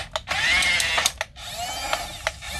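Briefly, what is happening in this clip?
Small electric gear motors of a toy RC tank whining in short spurts as the remote's sticks are worked.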